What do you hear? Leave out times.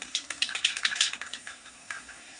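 Aerosol spray-paint can used in short bursts to mist dark paint over a painting.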